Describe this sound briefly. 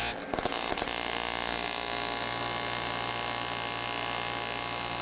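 AC TIG welding arc on thin aluminum from an Everlast PowerTIG 255 EXT set to 80 amps and 60 Hz AC frequency: a steady, loud buzz.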